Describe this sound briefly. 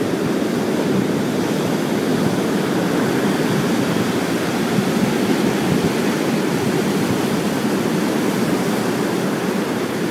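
Ocean surf breaking and washing around a rock jetty.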